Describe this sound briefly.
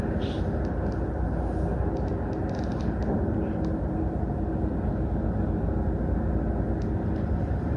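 Steady low drone of a ship's engine running, even in level, with a few faint ticks over it.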